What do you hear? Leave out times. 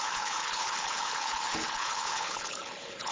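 Kitchen faucet spray running steadily, splashing into a stainless steel sink and over a parrot standing in the stream.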